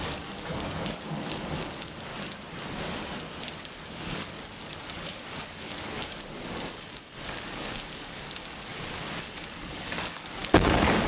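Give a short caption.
Steady rain falling in a thunderstorm, with many small ticks of drops through the hiss.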